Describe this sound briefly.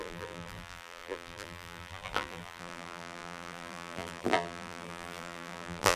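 A kitchen knife knocking and scraping against beef marrow bones on a metal tray: about a dozen sharp knocks and clinks, irregularly spaced.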